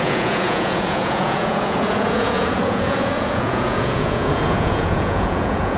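Jet airliner engines at takeoff power, a loud, steady rushing noise that cuts in abruptly at the start and holds level throughout.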